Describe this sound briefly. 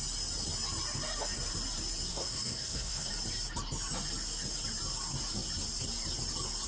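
A dense, steady chorus of insects chirring at a high pitch.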